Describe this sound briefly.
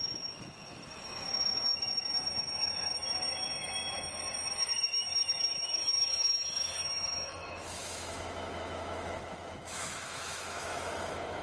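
Container freight train hauled by a Class 66 diesel locomotive rolling past, its wagons rumbling with occasional knocks.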